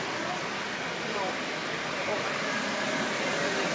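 Steady shop background hum with faint voices talking in the distance.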